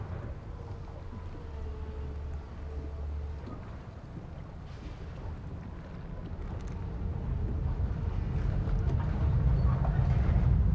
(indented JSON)
{
  "title": "鐵線里, Magong City - Small pier",
  "date": "2014-10-23 12:23:00",
  "description": "Small pier, The distance the sound of house demolition\nZoom H6 + Rode NT4",
  "latitude": "23.53",
  "longitude": "119.60",
  "altitude": "3",
  "timezone": "Asia/Taipei"
}